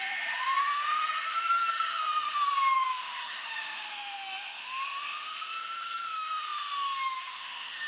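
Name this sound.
siren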